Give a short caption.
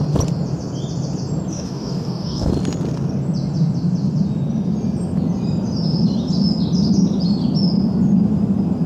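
Songbirds singing, with fast repeated chirps and trills throughout, over a steady low rumble.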